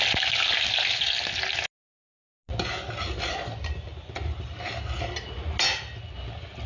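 Food sizzling as it fries in an aluminium pot while a steel ladle stirs and scrapes it. The sizzle is loud for about two seconds, cuts out completely for a moment, then comes back quieter, with scrapes and a sharp knock of the ladle about five and a half seconds in.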